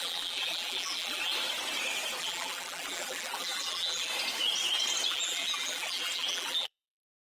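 Songbirds chirping and calling over the steady rush of flowing stream water. The chirps grow busier about four seconds in, and the sound cuts off abruptly near the end.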